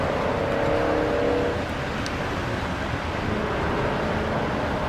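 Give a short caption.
Steady freeway traffic noise.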